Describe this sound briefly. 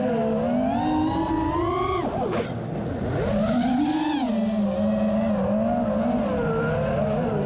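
Brushless motors and three-blade 5-inch props of an ImpulseRC Reverb FPV quadcopter, heard from onboard.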